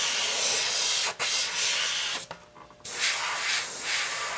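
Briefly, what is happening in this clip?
Airbrush blowing long hissing bursts of air and paint, broken by several brief pauses as the trigger is let off, while it is worked to clear a nozzle clogged with dried paint.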